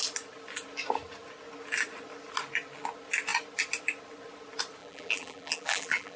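Stiff printed card sheet being handled as a die-cut puzzle piece is pressed out of it: a run of small, irregular crackles and snaps, the sharpest near the end.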